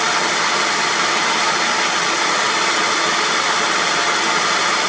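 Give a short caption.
Heat gun blowing with a steady rushing noise while heating the clutch hub nut, to soften the Loctite 648 threadlocker that holds it on.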